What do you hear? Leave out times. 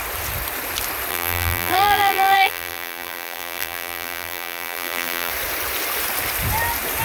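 Shallow stream water rushing over stones, a steady wash of noise with low rumbling gusts at times.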